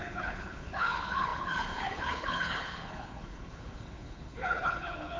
Zhongshan S. Rd., Taipei City - Protests
Labor protest, Sony PCM D50 + Soundman OKM II
中正區 (Zhongzheng), 台北市 (Taipei City), 中華民國, 1 May 2012